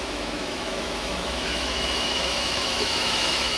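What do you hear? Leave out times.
Steady loud hissing rush from hot work throwing sparks in a ship's steel compartment.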